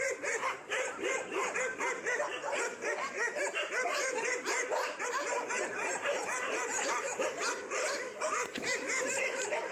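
A group of puppies whining and yelping together, many short overlapping cries without a break.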